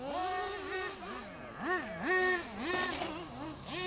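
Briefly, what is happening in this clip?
Radio-controlled cars racing on a dirt track, their motors repeatedly rising and falling in pitch as they speed up and slow down.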